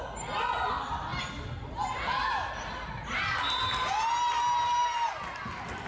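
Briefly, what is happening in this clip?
Volleyball players and spectators shouting and cheering during a rally.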